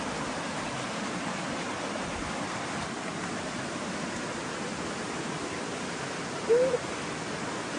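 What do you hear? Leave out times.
Steady rushing of a flowing river or stream.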